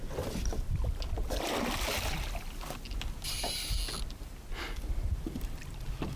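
A hooked fish splashing at the surface beside a small boat as it is played on a spinning rod, loudest about two seconds in, with short knocks and rattles in the boat as the landing net is picked up. Wind rumbles on the microphone.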